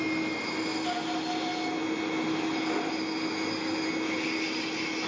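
Electric air blower forcing air into a coal-fired foundry furnace: a steady rush of air with a constant hum.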